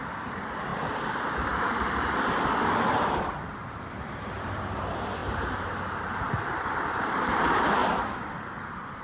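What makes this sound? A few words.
car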